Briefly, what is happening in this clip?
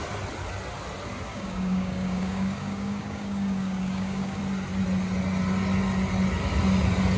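Off-road race car's engine running hard as it drives the dirt course.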